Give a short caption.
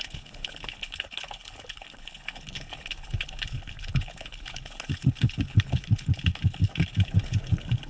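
A spearfisher's throat noises underwater, made to intrigue a school of mullet.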